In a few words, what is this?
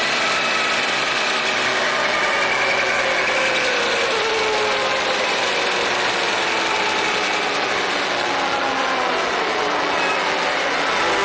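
soundtrack drone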